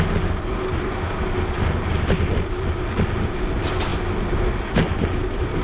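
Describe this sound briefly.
Bicycle riding noise: tyres rolling over the street and wind rumbling on the microphone, with a steady hum and scattered rattles and knocks from bumps in the pavement.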